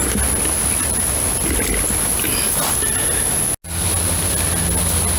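Small campfire of dry twigs and sticks burning, with a few faint crackles and pops over a low steady background. The sound drops out for an instant about three and a half seconds in.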